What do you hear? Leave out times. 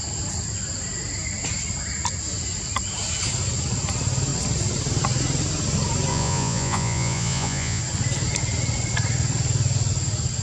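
Steady high-pitched insect drone.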